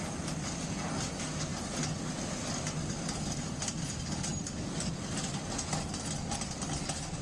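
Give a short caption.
1993 Zeno ZTLL 1600/1730 grinder running steadily, a loud even machine noise with frequent irregular sharp ticks and rattles throughout.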